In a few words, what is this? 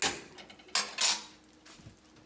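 spoon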